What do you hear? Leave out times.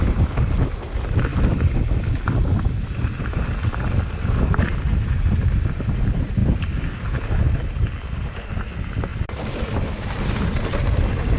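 Wind buffeting the microphone of a mountain bike's handlebar camera on a descent, mixed with the tyres rolling over a dirt trail.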